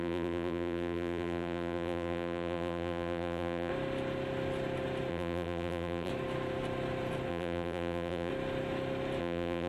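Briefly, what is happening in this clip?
Goggomobil's small air-cooled two-stroke twin-cylinder engine running while driving, heard from inside the car.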